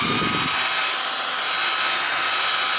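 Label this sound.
cordless drill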